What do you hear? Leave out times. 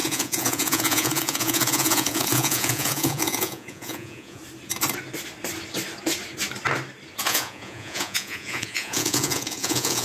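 Wire hand whisk beaten fast through thick, creamy whipped coffee in a glass bowl: a fast, continuous rattle of the wires against the glass.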